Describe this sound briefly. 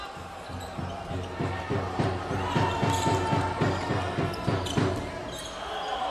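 Cloth dodgeballs bouncing and striking the wooden floor of a large sports hall, with players' voices calling in the hall.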